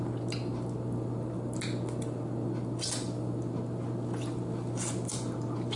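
Eating sounds close to the microphone: a handful of short, irregular clicks and crackles as meat is picked from boiled crab legs and eaten, with lip smacks, over a steady low hum.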